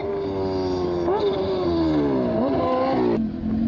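High-revving racing engine running on the runway, its pitch falling slowly as it comes off speed, with two quick brief rises in pitch. It breaks off sharply about three seconds in, replaced by a lower steady drone.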